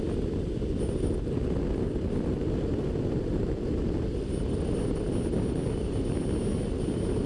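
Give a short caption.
Steady, deep wind rush buffeting a helmet-mounted camera's microphone as a motorcycle rides at expressway speed.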